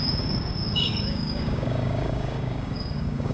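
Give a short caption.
Motorcycle-taxi engine running steadily under way, with road noise.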